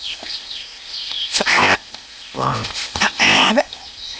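A dog gives three short barks, one lower and growlier than the others, over faint bird chirping.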